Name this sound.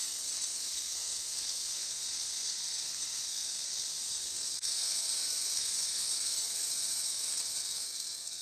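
insects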